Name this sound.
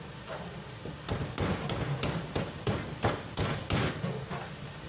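loaf tin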